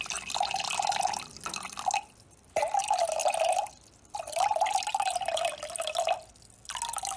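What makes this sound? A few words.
water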